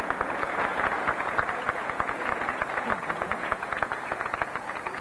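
Audience applauding: a dense, continuous patter of hand claps that eases slightly toward the end.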